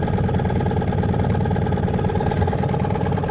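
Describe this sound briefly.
Small boat's outboard motor running steadily while trolling.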